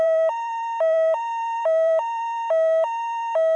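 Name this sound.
siren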